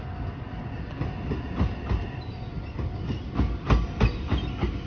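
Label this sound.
train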